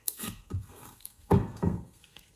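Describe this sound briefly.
Hands squeezing, pressing and folding a large mass of glossy slime: wet, crackling clicks and squelches in irregular bursts, with short pauses between handfuls.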